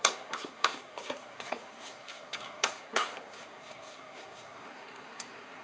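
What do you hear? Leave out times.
A brief hissing patter as white sesame seeds are sprinkled into a frying pan of stir-fried burdock and carrot.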